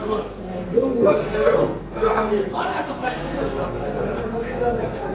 :jaramanah: :abu antars cafe: - eleven